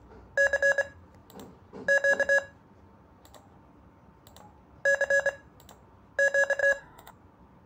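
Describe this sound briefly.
A computer Morse code trainer beeps out Morse characters as each one is clicked, in short bursts of dots and dashes on a tone of about 558 Hz. There are ten characters in five pairs, spelling CQ CQ 59 73 88.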